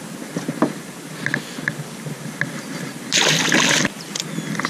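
A small largemouth bass dropped back into the lake beside the boat: a brief splash about three seconds in, after a few sharp light ticks.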